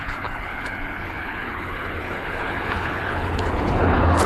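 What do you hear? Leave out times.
A motor vehicle passing on a road.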